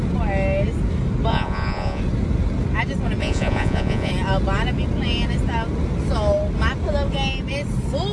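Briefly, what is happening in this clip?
Steady low road and engine rumble inside a moving car's cabin, with a woman's voice over it.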